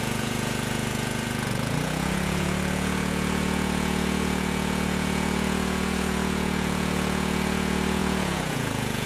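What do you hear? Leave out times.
Simonize pressure washer's 6 hp Mitsubishi engine running under the pump's load, its pitch sagging while the spray gun is triggered and climbing back when it is released.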